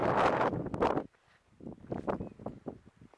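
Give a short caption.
Strong wind buffeting the camera microphone in gusts.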